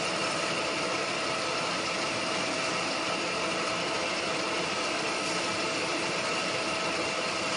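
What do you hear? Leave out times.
Milling machine running steadily, its spiral end mill side-cutting a hexagon flat on a metal fitting: an even machine hum with several fixed tones over the cutting noise.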